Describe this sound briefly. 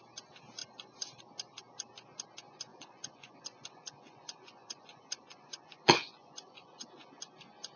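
18th-century London silver fusee-chain verge pocket watch ticking rapidly and evenly, running again after repair of its broken fusee chain. A few louder knocks break in as the watch is handled.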